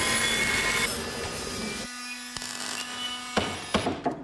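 Toothed saw blade cutting through metal, a dense rasp with thin high ringing tones, which drops away about two seconds in to a quieter low steady hum. Near the end, a quick run of rhythmic scraping strokes, about six a second, as a hand tool works along a metal strip.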